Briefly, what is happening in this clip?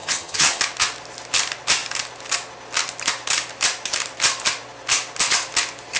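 Plastic Rubik's Cube layers being turned rapidly in a speed solve: fast runs of clicks and clacks, broken by short pauses.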